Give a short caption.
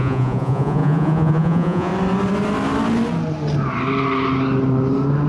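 Honda Civic's engine worked hard around a tight autocross course, its pitch climbing under throttle and dropping back at lifts and gear changes, over and over. Tyres squeal in several of the turns.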